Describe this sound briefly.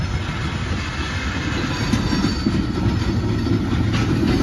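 A cut of railroad tank cars rolling slowly through a curve and crossing: steel wheel flanges squeal in short high tones and the wheels clatter over rail joints. Underneath runs the steady low rumble of a diesel locomotive.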